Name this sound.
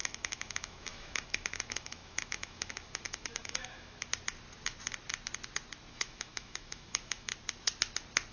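fingernail tapping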